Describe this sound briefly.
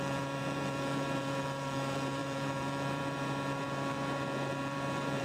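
Motor and propeller of an FPV flying-wing model plane, recorded on board in flight.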